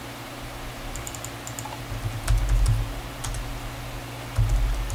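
Typing on a computer keyboard: a few scattered keystrokes at first, then quicker runs of keys with dull thuds from about halfway, as a name is typed into a form field.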